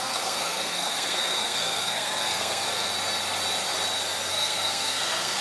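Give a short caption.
Track saw motor spinning up to speed with a rising whine, running steadily through a crosscut in a wood panel.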